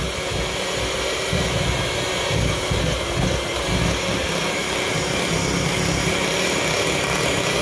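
Electric mixer running steadily, beating powdered sugar into a cream cheese and butter icing.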